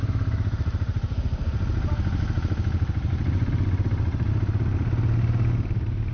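Royal Enfield Himalayan's single-cylinder engine running as the motorcycle rides along, a steady, fast low beat of firing pulses.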